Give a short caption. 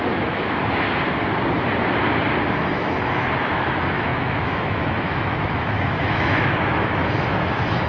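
Jet engines of Boeing 737 airliners on the runway.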